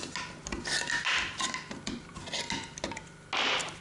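Hand-held opener scraping and levering the tin lid off a glass jar, in a series of irregular metal-on-metal scrapes. The loudest and longest scrape comes near the end, as the lid comes free.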